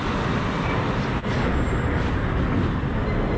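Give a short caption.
Semi-truck tractor running, with a steady noisy rush that includes wind on the microphone.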